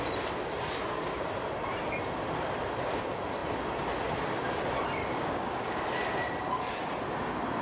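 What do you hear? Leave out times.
Tank cars and covered hoppers of a manifest freight train rolling past at steady speed, their steel wheels rumbling and clacking on the rails.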